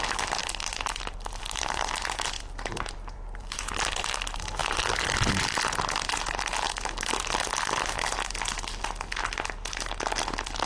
Bones crunch human bone 4
the sound of someone's bones getting chrunch